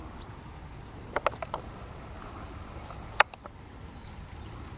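Open-field ambience with a steady low rumble, like wind on the microphone. A quick run of four or five short sharp clicks or chirps comes about one and a half seconds in, and one louder sharp click past the three-second mark.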